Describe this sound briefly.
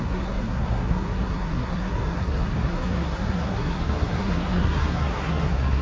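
Singapore MRT train running: a steady rumble and hiss with a few faint steady tones above it.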